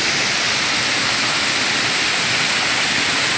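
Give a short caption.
Waterfall rushing.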